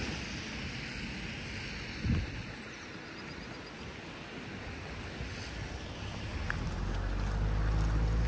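Outdoor ambience with wind on the microphone and a single thump about two seconds in; near the end a vehicle's engine rumble swells and becomes the loudest sound.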